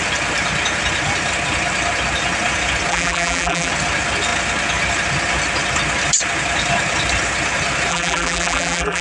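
Steady faint mechanical hum in the background, with one short sharp click about six seconds in from hand work at the excavator's fuel filter.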